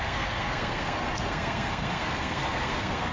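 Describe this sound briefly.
Wind rushing over the microphone of a moving Royal Enfield Thunderbird motorcycle, with the engine running underneath.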